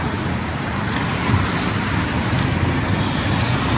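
Steady city street ambience: a low, even rumble of road traffic with no single vehicle standing out.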